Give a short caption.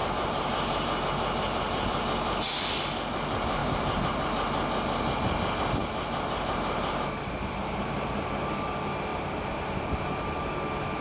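Class 218 diesel-hydraulic locomotive's MTU diesel engine running at standstill.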